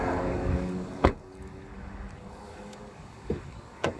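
A car's rear passenger door is shut with a single solid thump about a second in, over a fading background of traffic. A lighter knock follows near the end.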